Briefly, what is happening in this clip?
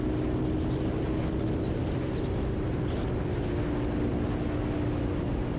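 Honda 400EX ATV's single-cylinder four-stroke engine pulling hard through the gears.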